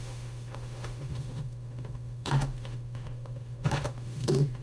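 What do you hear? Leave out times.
Plastic shrink-wrap crinkling and tearing as it is stripped off trading-card hobby boxes. It comes in a few sharp bursts.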